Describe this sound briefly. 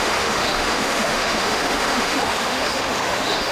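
A river or stream flowing steadily.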